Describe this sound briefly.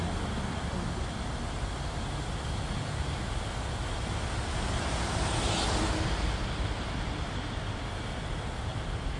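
Steady low rumble of construction machinery and road traffic.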